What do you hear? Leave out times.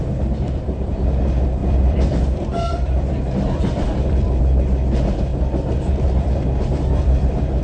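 A diesel multiple unit running, heard from inside the carriage: a steady rumble and a deep engine hum, with clicks of the wheels over rail joints.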